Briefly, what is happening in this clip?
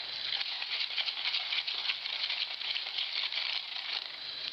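IKA Vibrax VXR vibrating shaker running with a plastic cup of sand-filled geopolymer cement paste held on its platform: a steady gritty hiss and rattle with a faint high whine.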